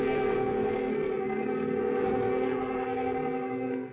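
Union Pacific freight locomotive's air horn sounding one long, loud chord of several notes at a grade crossing, held about four seconds and cutting off near the end.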